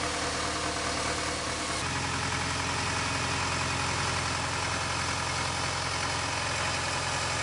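A tractor's diesel engine running steadily. The engine hum changes abruptly about one and a half seconds in.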